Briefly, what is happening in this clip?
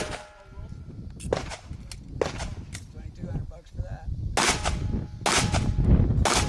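Pistol fire during a practical shooting stage: around twenty shots, mostly singly or in quick pairs.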